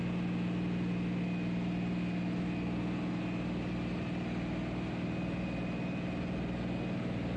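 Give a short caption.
A large engine running steadily and loudly at close range.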